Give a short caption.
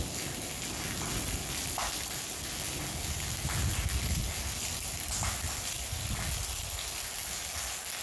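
Heavy rain pouring steadily during a thunderstorm.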